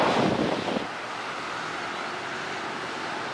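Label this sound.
wind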